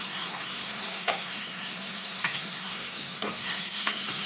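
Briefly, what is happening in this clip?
Onions frying in hot oil in a steel pot, stirred with a steel ladle.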